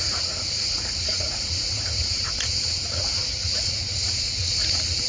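Steady high-pitched chirring of insects, with a low rumble underneath.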